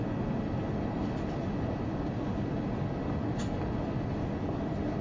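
Steady roar of engine and airflow noise inside the cabin of an Airbus A350-900 airliner in descent, with one faint click about three and a half seconds in.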